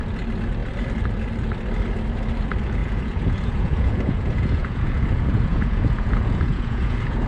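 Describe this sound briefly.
Road and traffic noise with low wind rumble on the microphone while cycling along a city street.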